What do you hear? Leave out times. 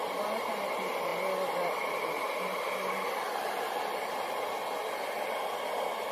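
Handheld hair dryer running steadily, its air stream blowing wet acrylic paint across a canvas in a Dutch pour.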